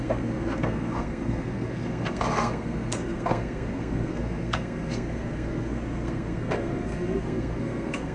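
Thick pink slime being folded, poked and stretched by hand, giving irregular sticky clicks and small pops, a few a second, over a steady low hum.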